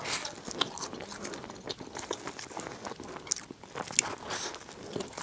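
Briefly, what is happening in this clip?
Close-miked eating of a black bun with a dark chocolate filling: steady chewing with a few louder bites.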